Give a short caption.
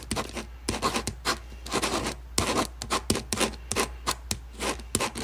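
A pen writing on paper: quick scratching strokes in bursts, with a few short pauses between runs of writing. A low steady hum sits underneath.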